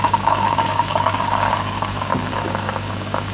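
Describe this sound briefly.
Dark strong ale poured from a glass bottle into a pint glass.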